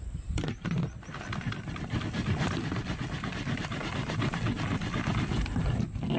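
Coca-Cola erupting with Mentos inside a lidded plastic container: a knock about half a second in, then a rushing fizz with a low rumble for several seconds as the foam surges under the lid.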